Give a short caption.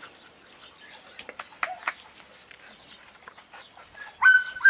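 Dogs barking and yelping at play.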